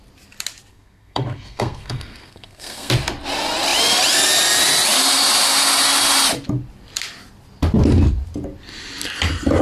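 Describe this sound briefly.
Handheld router running with a steady high whine, its pitch dipping as it cuts a hinge recess in a door edge through a plywood jig.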